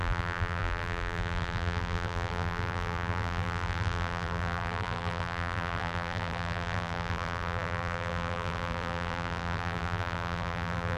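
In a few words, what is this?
turboprop airliner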